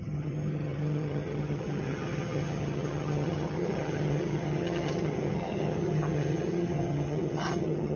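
A motor vehicle engine running steadily with a slight sag in pitch near the end, and a few light clicks about five and seven seconds in.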